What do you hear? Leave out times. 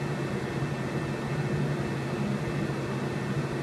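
Electric arc welding on steel: the steady hiss of the welding arc over a low electrical hum.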